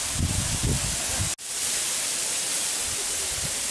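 Waterfall spilling over travertine rock into a shallow pool: a steady rushing hiss of falling and splashing water. There is low buffeting on the microphone in the first second and a half, and the sound cuts out sharply for an instant about one and a half seconds in.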